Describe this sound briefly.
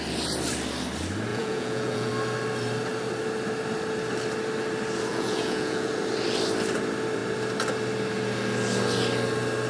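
Volvo EC210D excavator's diesel engine running, with a steady whine over it. Other vehicles pass now and then.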